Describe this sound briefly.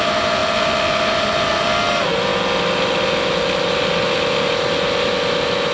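FPV quadcopter's brushless motors and propellers whining steadily in flight over a rush of air.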